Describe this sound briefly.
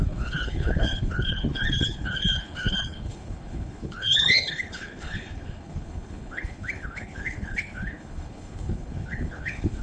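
Bird chirping.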